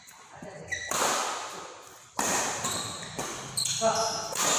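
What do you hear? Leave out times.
Doubles badminton rally in a large hall.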